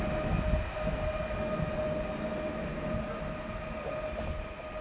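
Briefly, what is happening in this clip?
Koleje Śląskie PESA Elf electric multiple unit running past at low speed.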